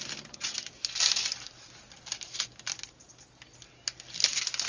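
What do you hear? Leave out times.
Plastic bags of square resin diamond-painting drills crinkling as they are handled and turned, in irregular rustles.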